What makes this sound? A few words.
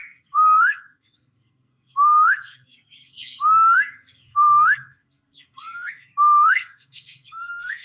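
parakeet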